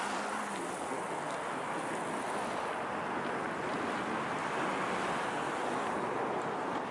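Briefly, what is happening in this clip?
Road traffic: cars and a van passing on a city street, a steady wash of engine and tyre noise.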